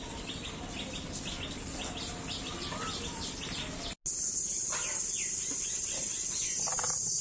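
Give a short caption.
Birds calling outdoors: many small chirps with a few short wavy whistled notes.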